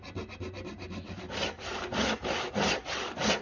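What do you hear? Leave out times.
Hand saw cutting through a thick rosewood plank along a curved line, in quick back-and-forth strokes.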